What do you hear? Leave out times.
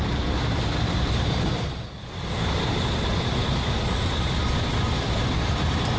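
A diesel bus idling, a steady low rumble.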